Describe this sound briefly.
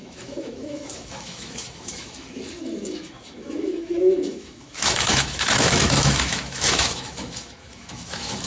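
Domestic pigeons cooing.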